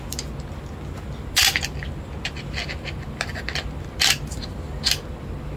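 Sharp clicks and light rattles of a metal camera quick-release mount and phone clamp being handled and fitted together: one loud click about one and a half seconds in, two more near the end, with small ticks between.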